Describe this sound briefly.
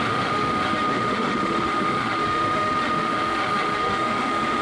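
Tour helicopter in flight heard from inside the cabin: a constant engine and rotor rumble with a steady high-pitched whine over it.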